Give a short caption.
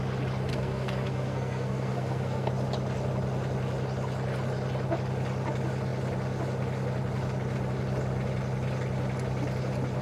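A fishing boat's engine drones steadily at an even pitch.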